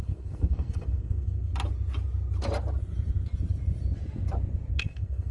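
Scattered light metallic clinks and knocks of hand tools and parts being handled during radiator removal, about six in all, over a steady low rumble.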